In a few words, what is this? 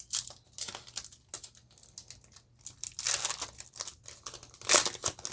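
foil wrapper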